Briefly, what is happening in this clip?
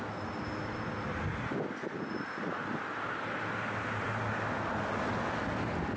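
City street ambience: traffic running by with wind buffeting the microphone.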